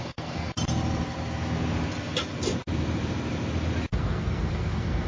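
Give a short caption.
Fishing boat's engine running steadily, its sound changing abruptly at several points along the way.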